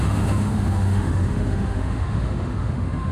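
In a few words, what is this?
bus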